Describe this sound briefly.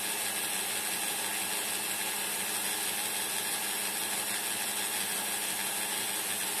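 Electric drill spinning a plastic bobbin to wind enamelled copper wire into an inductor coil.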